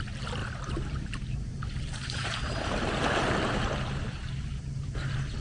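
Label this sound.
swimmer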